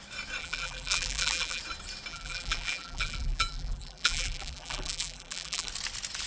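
Crinkling and clicking of a foil-lined tray and small clinks as hands arrange whole raw trout on it. There are bursts of low rumble about halfway through.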